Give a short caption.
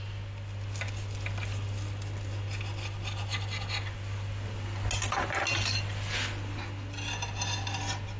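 A metal knife and cake server click and scrape against a serving board as a slice of cake is cut and lifted.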